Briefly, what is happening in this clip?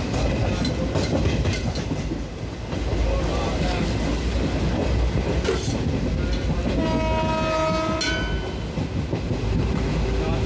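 Passenger train running, heard from inside the coach: a steady rumble with clattering and rattling from the wheels and carriage.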